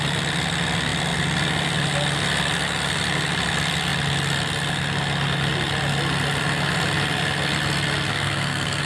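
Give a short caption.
Farm stock tractor's diesel engine running steadily at one constant pitch, with no revving up or down.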